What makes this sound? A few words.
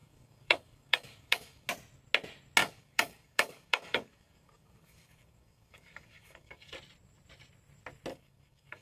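hand tool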